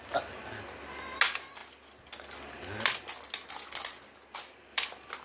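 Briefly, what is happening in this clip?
A cardboard phone box and its inner tray being pulled apart and handled on a tile floor: irregular sharp knocks, taps and scrapes of stiff card.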